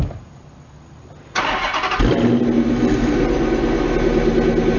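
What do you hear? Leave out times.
2012 Dodge Charger R/T's 5.7 Hemi V8 idling through an aftermarket exhaust.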